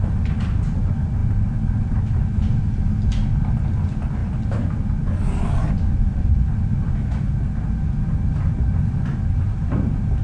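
Pen writing on paper: short scratchy strokes, and a longer stroke about five to six seconds in as a line is drawn, over a steady low rumble.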